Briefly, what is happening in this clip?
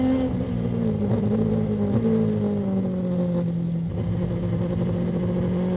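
Lexus IS-R race car's engine heard from inside the cockpit at racing speed, its note rising and falling with throttle and gear changes, with several sudden drops in pitch.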